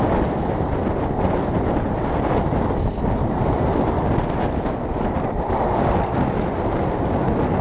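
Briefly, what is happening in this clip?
Strong wind blowing across the microphone as a steady, loud low rumble, with the sport-fishing boat's motor running underneath.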